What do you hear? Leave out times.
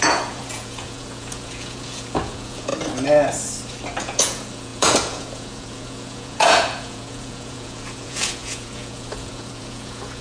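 Pots, pans and utensils clinking and knocking in a string of separate strikes as rice is dished up.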